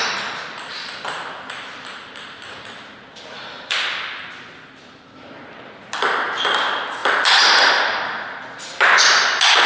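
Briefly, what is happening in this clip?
Table tennis ball clicking back and forth between bats and table in several short rallies, each a quick train of sharp ticks, with quieter pauses between points.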